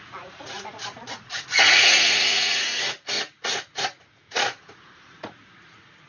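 A DeWalt cordless drill runs for about a second and a half, driving into the wall frame's bottom plate at the plywood floor, with a grinding sound. Several sharp knocks follow.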